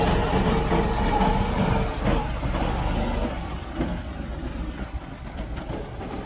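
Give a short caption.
Massey Ferguson 385 diesel tractor pulling a loaded trolley.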